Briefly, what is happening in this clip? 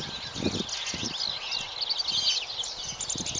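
A flock of American goldfinches twittering and chirping with rapid high calls, with scattered soft low thumps mixed in.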